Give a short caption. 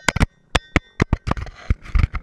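Motocross bike engine revving hard, its pitch rising and falling as the throttle opens and closes.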